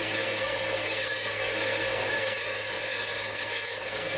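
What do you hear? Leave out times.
Parkside combination bench grinder and belt sander running steadily, with a small steel screwdriver tip being ground on the abrasive belt. The grinding rasp comes in short spells.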